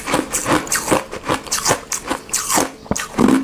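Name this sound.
ice chewing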